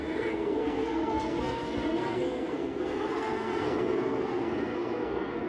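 A pack of non-wing micro sprint cars racing, several high-revving engines running at once, their pitches wavering up and down against each other.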